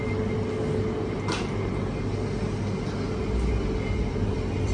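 Steady low machine hum with a faint constant whine, broken by two short sharp clicks: one about one and a half seconds in, one near the end.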